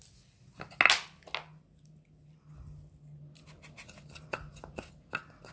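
Dog nosing and pushing the wooden cylinders of an AniOne wooden treat-puzzle board: two short scraping rushes about half a second in, then a run of light wooden clicks and knocks as the pieces are shoved aside to get at the hidden treats.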